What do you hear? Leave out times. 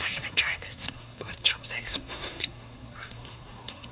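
Close-miked chewing with many wet mouth clicks as General Tso's chicken and rice are eaten, over a steady low hum.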